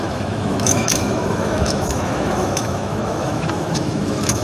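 Poker chips clicking against each other a few times as a stack is pushed in for a call, over low steady room noise.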